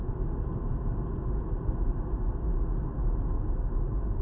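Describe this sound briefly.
Steady road noise inside a car cabin while cruising at about 50 km/h: tyres on the pavement and a low engine hum.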